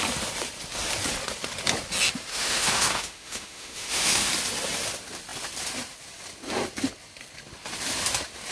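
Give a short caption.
Asian elephant feeding in thick undergrowth, its trunk tearing and pulling leafy bamboo and grass.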